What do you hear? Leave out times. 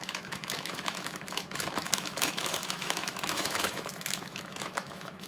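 Snyder's pretzel bag crinkling as a hand rummages in it for pretzels.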